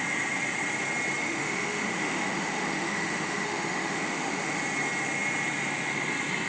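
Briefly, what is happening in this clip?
A 1992 GMC Sierra pickup's engine idling steadily under the open hood, with a constant high whine over the running noise.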